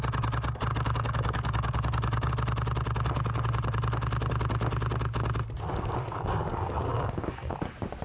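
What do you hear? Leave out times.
Paintball markers firing in rapid streams, a dense crackle of shots with a steady low rumble underneath.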